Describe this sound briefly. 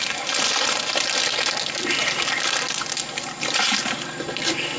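Small paper card wrappers being torn open and crinkled by hand, in irregular rustling bursts.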